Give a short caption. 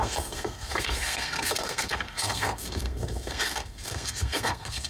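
Paper and card pages of a handmade junk journal being turned and handled: irregular rustles and flaps.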